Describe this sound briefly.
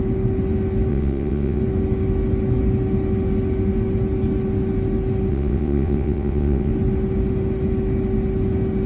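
Inside the cabin of a Boeing 757-224 on the ground: a steady low rumble with a constant mid-pitched whine from its Rolls-Royce RB211 engines idling.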